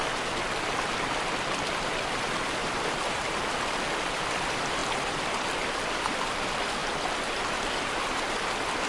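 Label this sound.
stream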